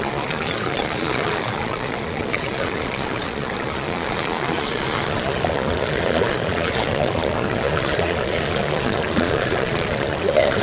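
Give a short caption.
Small waves lapping and trickling against a pebbly shoreline, a steady wash of water.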